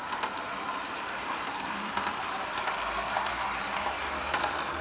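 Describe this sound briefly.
Rivarossi model Pacific Electric "Dragon" streetcar running on its track: a steady electric motor and gear whir with scattered light ticks from the wheels.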